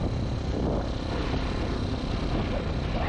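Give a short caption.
Italika DM150 motorcycle's 150 cc single-cylinder engine running steadily while riding, with road and wind noise on the microphone.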